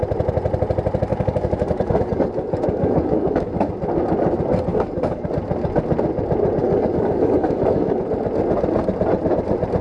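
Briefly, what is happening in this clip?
Rail speeder's engine running steadily as the motorcar travels along the track, with a few clicks from its steel wheels crossing rail joints.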